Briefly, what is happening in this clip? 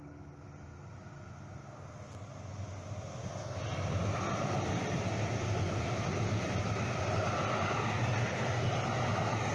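A light-rail train running past on the adjacent track.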